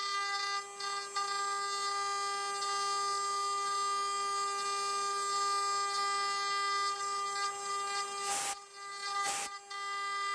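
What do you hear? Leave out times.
CNC wood lathe's router spindle running with a steady whine while its bit carves into a wooden column, broken by bursts of cutting noise.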